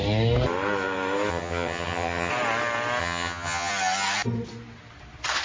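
Auto-rickshaw engine revving hard, its pitch wavering up and down as the throttle is worked for about four seconds. A brief burst of noise follows near the end.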